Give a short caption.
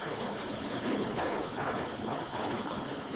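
Braun 800NMTDP-6 800-lb industrial washer running.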